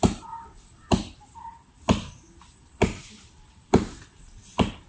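A blade chopping by hand into a coconut palm trunk: six sharp strokes about one a second, each with a short ringing tail.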